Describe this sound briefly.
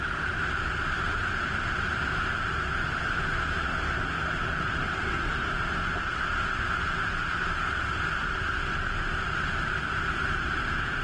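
Steady wind rush over the camera microphone on a Honda CB1000R riding at road speed. The bike's inline-four engine sits faint underneath, its note shifting slightly a few times.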